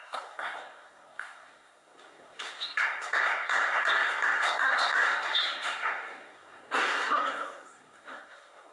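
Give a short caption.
Celluloid table tennis ball clicking.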